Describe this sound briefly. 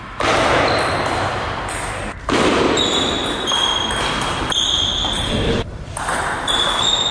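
Table tennis rallies: the ball repeatedly clicking off the paddles and the table, in a reverberant hall with indistinct voices throughout.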